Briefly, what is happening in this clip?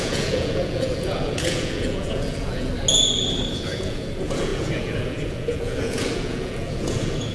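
Background chatter echoing in a large gym hall, broken by a few sharp knocks.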